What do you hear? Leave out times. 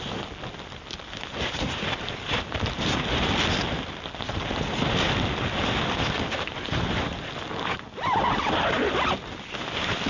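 A tent zipper being pulled in several runs, with nylon tent fabric rustling as the tent is handled.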